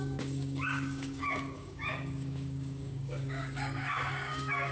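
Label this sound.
animal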